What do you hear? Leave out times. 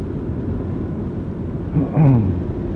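Motorcycle running on the road with wind on the microphone as a steady low rumble.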